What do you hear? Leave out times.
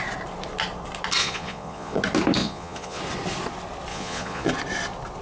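Handling noise as headphones and their packaging are picked up and moved: scattered clicks, taps and rustles.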